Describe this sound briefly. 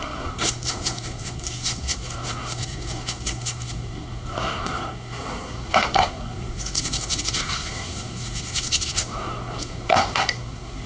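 A toothbrush scrubbing small steel differential gears and pins, its bristles scratching in short spells.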